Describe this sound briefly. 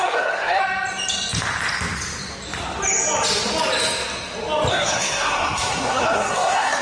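Basketball game in a large gym: the ball bouncing on the wooden court again and again, with players calling out to each other, all ringing in the hall.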